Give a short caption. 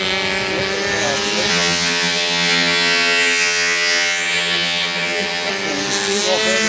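A control-line model airplane's small glow engine runs steadily at flying speed.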